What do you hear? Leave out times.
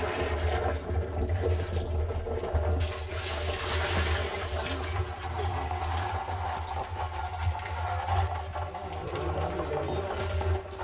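A stream of water pouring and splashing into a plastic barrel full of live land crabs, washing them, with a steady low hum underneath.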